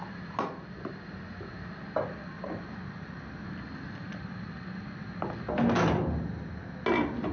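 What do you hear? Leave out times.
Light clicks and taps of a plastic measuring spoon and cup over a clay cooking pot.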